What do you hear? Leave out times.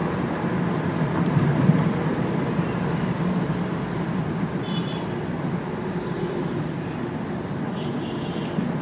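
Steady engine and road noise of a Dacia taxi driving in city traffic, heard from inside the cabin.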